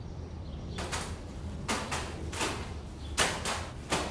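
Clothes being scrubbed by hand: a series of short, irregular brushing swishes, starting about a second in.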